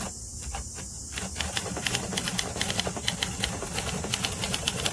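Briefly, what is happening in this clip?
1960 Olympia SM-4 manual typewriter being typed on in quick runs of keystrokes.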